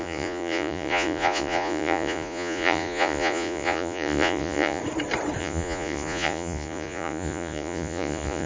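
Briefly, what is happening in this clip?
Motorcycle engine running steadily.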